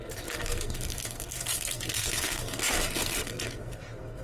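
Plastic wrapper of a trading-card pack crinkling and being crumpled: a run of crackly rustles lasting about three and a half seconds, loudest near the second and third seconds.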